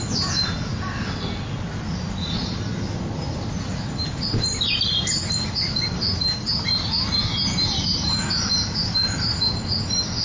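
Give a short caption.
Birds chirping.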